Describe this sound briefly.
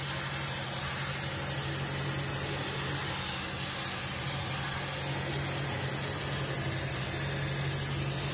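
Car-wash pressure-washer wand spraying a jet of water into a car's engine bay.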